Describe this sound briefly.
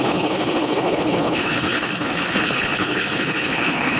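Brush cutter's small engine running steadily while cutting grass, its exhaust quietened by a moped's stock muffler fitted to it.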